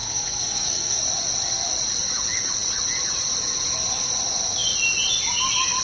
中路坑生態園區, Puli Township - Bird calls
in the morning, Bird calls, Dogs barking, Insect sounds
Zoom H2n MS+XY
Nantou County, Taiwan, 10 June 2015, 07:02